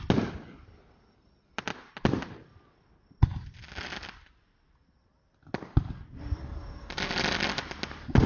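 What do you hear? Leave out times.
Aerial fireworks display.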